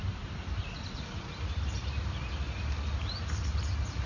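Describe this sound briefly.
Outdoor ambience of scattered small-bird chirps over a steady low rumble.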